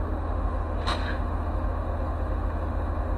Sound effects > Other mechanisms, engines, machines
A recording of a contact mic attached to the inside of a train from a recent trip to London.